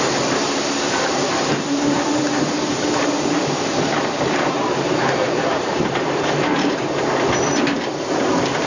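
Cab noise of the Ok22 steam locomotive under way: a steady hiss and rumble of the running engine, with scattered knocks and clatter from about halfway through.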